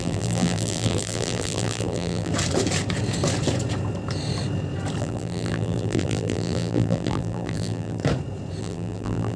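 Dry rice grains poured from a plastic bowl into a steel pot of hot water, a rustling hiss for about the first two seconds, then scattered clicks and taps as the last grains are knocked out of the bowl and the rice is moved about in the pot.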